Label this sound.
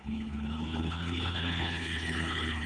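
motorcycle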